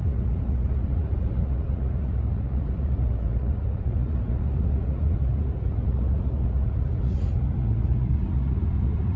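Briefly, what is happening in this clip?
Steady low road and engine rumble heard inside a moving car's cabin.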